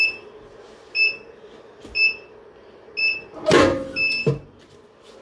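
Swing-away heat press timer beeping five times, about once a second, signalling that the press time is up. Partway through the beeping comes a loud clunk as the press is released and opened.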